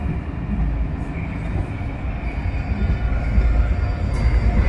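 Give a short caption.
Cream-and-maroon Pullman-style railtour coaches rolling past, with steady wheel-on-rail noise and a faint high wheel squeal.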